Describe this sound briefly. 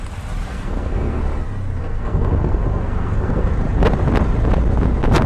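Riding in an open-sided auto-rickshaw: wind buffeting the microphone over a loud, steady rumble of engine and road.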